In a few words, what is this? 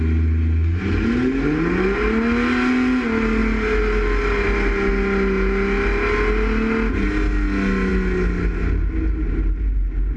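race car engine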